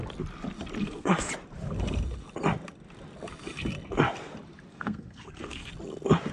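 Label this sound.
water lapping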